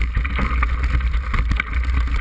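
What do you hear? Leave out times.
Wind buffeting the microphone of a bike-mounted camera during a fast mountain-bike descent: a steady loud rumble, with frequent small knocks and rattles from the bike jolting over a rough grassy track.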